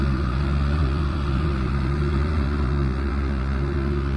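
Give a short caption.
Kubota M6040SU tractor's four-cylinder diesel engine working steadily under load as it pulls a rotavator through wet mud.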